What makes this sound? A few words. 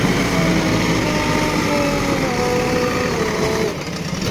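backhoe loader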